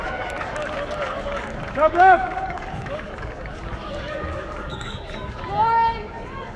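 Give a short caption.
Many overlapping voices calling and shouting across an indoor soccer dome during a youth match.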